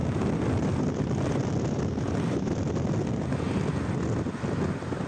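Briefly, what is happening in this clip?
A car driving at highway speed.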